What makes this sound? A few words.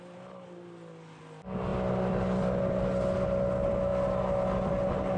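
outboard motor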